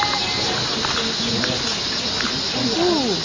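Rainforest insects, such as cicadas or crickets, buzzing in a steady, high-pitched chorus. Faint voices or calls rise and fall about two and a half seconds in.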